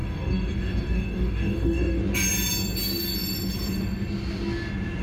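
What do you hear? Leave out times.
Freight cars rolling past over the crossing.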